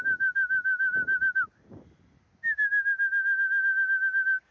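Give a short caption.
A pigeon keeper's whistle calling the returning flock down to the loft roof.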